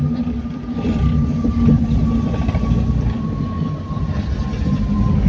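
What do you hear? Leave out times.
Inside a moving car: steady low engine and road rumble as it drives slowly through town.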